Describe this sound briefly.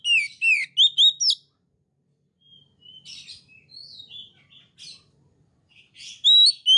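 Oriental magpie-robin (kacer poci) singing.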